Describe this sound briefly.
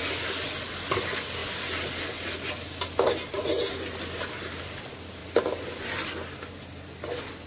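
Chicken liver masala sizzling in an aluminium pot while a metal spoon stirs and scrapes through it. There are a few sharp clinks of the spoon against the pot.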